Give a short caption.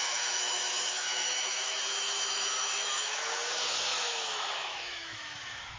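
Corded angle grinder with a cutoff disc starting up and cutting through a metal plate clamped in a vise.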